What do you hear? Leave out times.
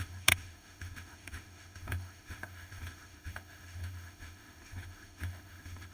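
Bicycle riding over city pavement, heard through a seat-post-mounted GoPro Hero 2.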